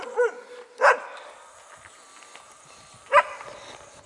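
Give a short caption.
Dogs barking in short groups of one to three barks, about nine barks in all.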